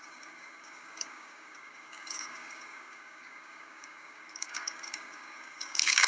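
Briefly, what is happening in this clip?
Honey bees inside the nest: a steady hum from the colony, broken by brief high squeaks and clicks.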